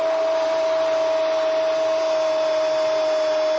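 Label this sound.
commentator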